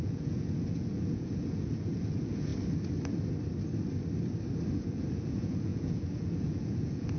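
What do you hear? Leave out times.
Jet airliner during its takeoff run and climb-out, heard inside the cabin: the engines at takeoff power and the runway rumble make a steady, loud, deep rumble with little high sound.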